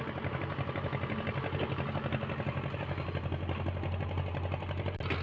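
Excavator's diesel engine running steadily, with a fast, even throb.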